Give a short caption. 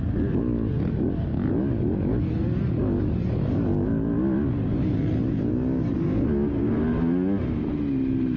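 Yamaha motocross bike engine revving hard and backing off over and over as it is raced.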